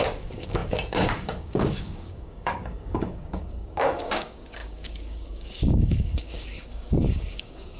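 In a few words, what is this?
handling noise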